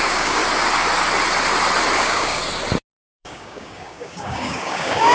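Heavy rain pouring onto a flooded street, a steady hiss. It cuts off abruptly about three seconds in, then a quieter rain hiss comes back and grows louder.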